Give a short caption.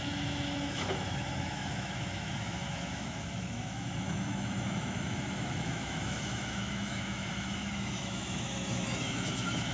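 Kobelco SK200-8 hydraulic excavator's diesel engine running steadily under load as it digs and swings a bucket of soil over to a dump truck.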